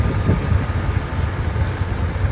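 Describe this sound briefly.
Large modern farm tractor's diesel engine running close by, a steady low rumble.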